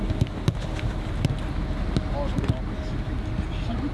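Footballs being kicked in a passing drill: about five sharp ball strikes at uneven intervals, with faint players' shouts in the background.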